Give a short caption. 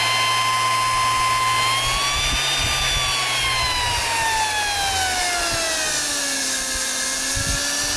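Vacuum cleaner motor converted into a siren, its slotted shroud chopping the impeller's air, giving a loud siren wail. The pitch follows the motor speed set on a variac.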